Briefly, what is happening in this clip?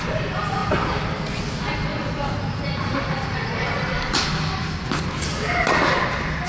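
A tennis rally: a ball struck by rackets and bouncing on the court, about five sharp pops at uneven spacing.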